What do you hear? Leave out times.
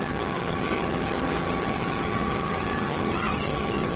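Motorboat engine running steadily at towing speed, with rushing water from the wake and wind buffeting the microphone.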